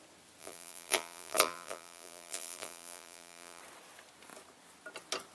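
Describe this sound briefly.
Scattered light metal clicks, about a dozen at uneven spacing, from a wrench working the lower slider bolt of a 2003 Nissan Altima's rear brake caliper as the bolt is tightened.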